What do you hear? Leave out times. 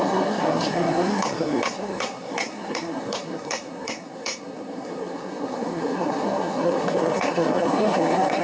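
A blacksmith's hand hammer strikes a glowing hot steel axe head on the anvil: hot forging of the axe body.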